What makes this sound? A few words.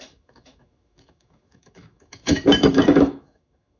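ice cubes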